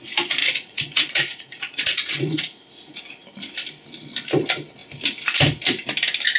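Plastic diffuser wrap being peeled off a cracked glass LED tube, with irregular crackles and clicks from the shattered glass and the film pulling away.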